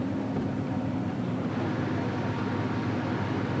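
Toyota Land Cruiser 80-series engine running steadily, a continuous low hum with a hiss over it.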